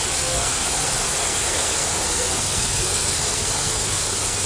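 Heavy tropical rain falling steadily: a dense, even hiss of the downpour.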